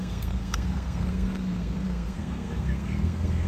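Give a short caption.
City street ambience: a steady low rumble of road traffic, with a few faint ticks over it.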